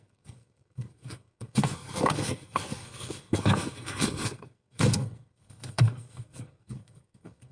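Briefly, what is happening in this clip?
Wet clay being scooped by gloved hands from a blue bucket and pressed onto a sheet-metal barrel stove and its flue pipe.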